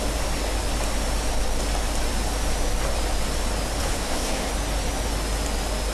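Room tone from a voice-over microphone: a steady hiss with a low mains hum and a faint, wavering high whine, with no distinct sound events.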